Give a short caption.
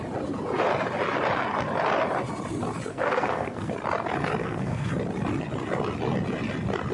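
Wind rushing and buffeting across the microphone of a moving motorbike, with road noise underneath, rising and falling in uneven gusts.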